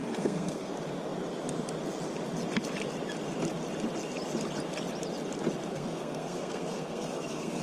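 Steady rush of river current washing past an inflatable raft, with a few light clicks.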